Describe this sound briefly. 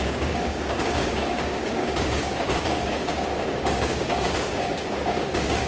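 Electric-locomotive-hauled delivery train of new E6 series Shinkansen cars crossing a steel railway bridge.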